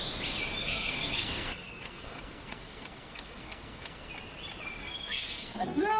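Birds chirping over an outdoor background, with short high chirps and quick rising calls. A person's loud call rises and falls in pitch near the end.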